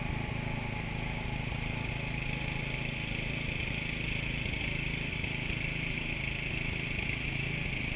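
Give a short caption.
Riding lawn mower engine running steadily, slowly fading as the mower moves away.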